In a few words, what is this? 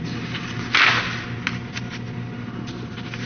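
magazine pages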